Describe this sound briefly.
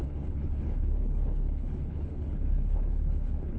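Volvo B7TL double-decker bus's diesel engine and drivetrain running, heard from inside the passenger saloon.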